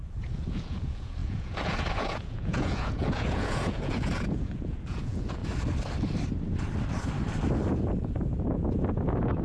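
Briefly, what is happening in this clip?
Wind buffeting the microphone as a snowboard slides fast down cut-up snow.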